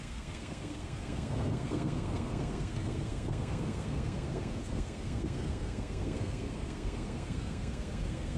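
Steady rain falling, with a low rumble of thunder that swells about a second in and rolls on through the rest.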